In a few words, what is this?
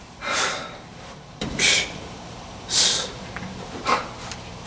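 person breathing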